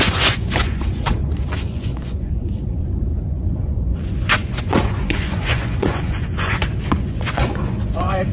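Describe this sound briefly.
Tennis ball bouncing on the court and being struck by a racket.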